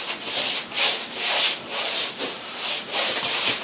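An old paintbrush with a little paint on it scrubbing over a wrinkled tissue-paper wall texture in quick back-and-forth strokes, a dry bristle rasp about three times a second.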